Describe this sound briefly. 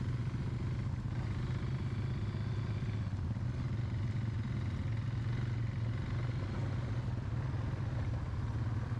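Off-road vehicle engine running steadily at a low, even pitch while riding a trail.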